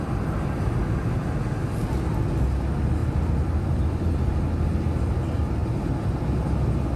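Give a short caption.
Steady road and engine noise inside a moving car's cabin at highway speed: a continuous low rumble.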